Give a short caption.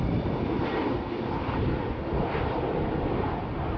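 Airbus A330 widebody's twin jet engines on final approach and landing: a steady jet rumble with a high whine that sinks in pitch.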